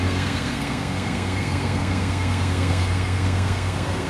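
A steady low mechanical hum, like a motor or engine running, holding level throughout.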